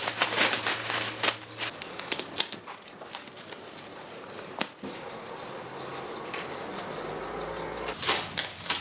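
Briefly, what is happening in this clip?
Masking tape being peeled off metal engine casings.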